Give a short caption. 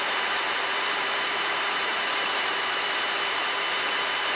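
Corded electric drill boring through the steel sheet of a wheelbarrow body for rivet holes.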